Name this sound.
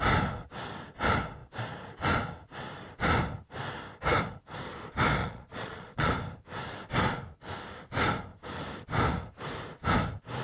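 bee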